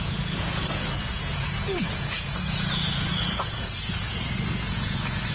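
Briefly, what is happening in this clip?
Outdoor background noise: a steady low rumble.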